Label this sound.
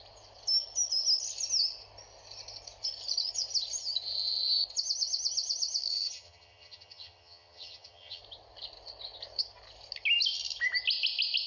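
bird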